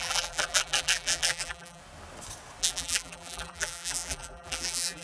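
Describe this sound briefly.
Scissors cutting brown construction paper: repeated sharp snips in short runs with brief pauses, mixed with paper rustling as the sheet is turned.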